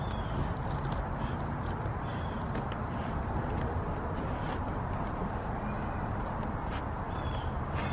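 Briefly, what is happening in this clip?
Outdoor background noise.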